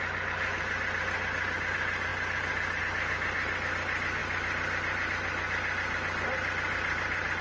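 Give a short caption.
Sawmill machinery running steadily with a deep hum and a constant higher whine.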